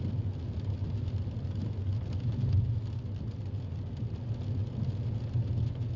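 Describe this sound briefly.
Steady low rumble of a car driving on a wet road, heard from inside the cabin, with rain pattering on the windscreen and a few soft knocks.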